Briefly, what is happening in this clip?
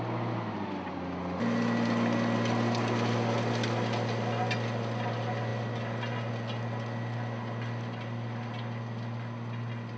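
JCB Fastrac tractor engine running steadily under load as it pulls a disc cultivator through soil, with the discs and packer roller crunching and clattering over the ground.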